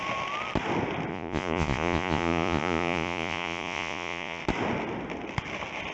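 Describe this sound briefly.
Fireworks display going off.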